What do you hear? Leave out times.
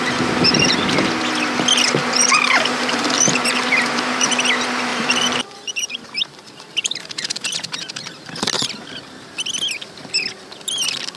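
Gloved hands scratching and scraping at gritty asphalt roof shingles, with birds chirping in the background.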